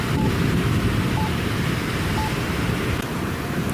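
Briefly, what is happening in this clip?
Outdoor ambience with wind rumbling on the camcorder's microphone, uneven and gusty.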